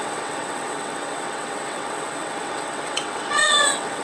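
One short, high-pitched, meow-like call near the end, dipping slightly in pitch, after a small click, over a steady faint background hum.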